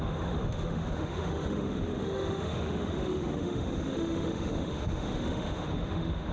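Steady wind noise buffeting the microphone, with road rumble from a mountain bike rolling on pavement among a pack of riders.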